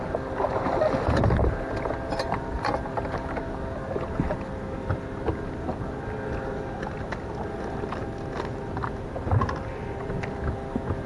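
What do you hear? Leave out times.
A boat's motor running at a steady pitch, with a few sharp knocks on the boat.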